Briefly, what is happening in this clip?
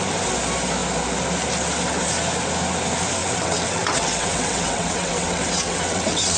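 Ostrich steak cooking in a wok of sweet soy and coconut-milk sauce over a gas burner turned up high: steady sizzling over a low burner rumble, with a few sharp clicks of stirring.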